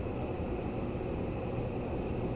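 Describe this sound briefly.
Tokyu 8500 series subway train running through a tunnel, heard from inside the car: a steady rumble of wheels and traction motors with a faint high whine underneath.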